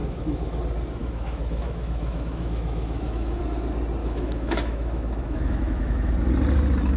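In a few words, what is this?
street traffic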